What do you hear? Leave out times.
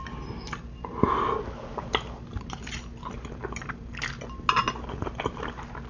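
Close-miked chewing and mouth sounds of someone eating spicy noodles, with a metal fork scraping and clinking against a glass bowl, a couple of the clinks ringing briefly.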